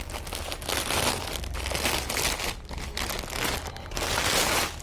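Thin clear plastic bag crinkling in a series of rustles as hands work the packaged item out of it; the loudest rustle comes about four and a half seconds in.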